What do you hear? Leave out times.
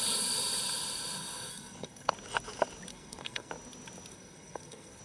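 Scuba diver breathing through a regulator underwater.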